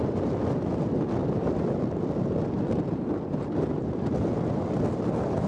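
Wind buffeting the microphone: a steady, gusting rush of noise, strongest in the low end.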